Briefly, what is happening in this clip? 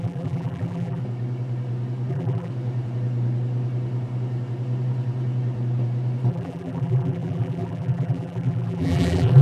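Ford Mustang inline-six with a dual exhaust through Flowmaster-style chamber mufflers. It runs at road speed, heard from inside the cabin.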